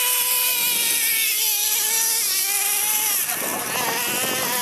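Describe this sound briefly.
Traxxas Revo RC monster truck's small nitro engine running at high revs with a high-pitched, wavering whine that dips and climbs as the throttle changes.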